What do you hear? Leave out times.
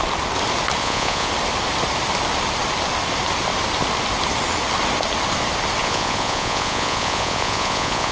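Steady patter of rain in woodland with a few scattered faint clicks.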